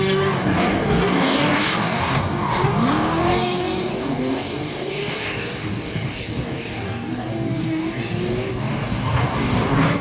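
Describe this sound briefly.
Drift cars sliding through a corner: engines revving hard, the pitch climbing and falling again and again with the throttle, over tyres squealing and skidding.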